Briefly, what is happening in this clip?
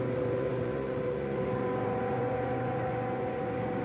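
Red chilli pulverizer grinder running steadily while grinding dried red chillies: a loud, even machine drone with a steady whining tone.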